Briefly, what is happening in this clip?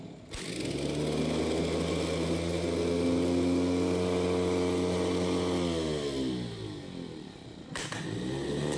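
L&T vibratory roller's electric starter motor bench-run off a battery through a jumper wire, with no load. A couple of sharp clicks come as the wire makes contact.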